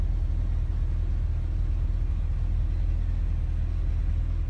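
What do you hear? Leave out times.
Corvette C6 Grand Sport's 6.2-litre LS3 V8 idling steadily, a deep even rumble heard from inside the cabin.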